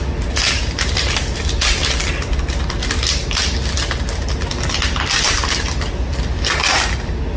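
Foil wrapper of a trading-card pack crinkling in the hands in short, irregular bursts as it is torn open, the loudest crackle coming near the end.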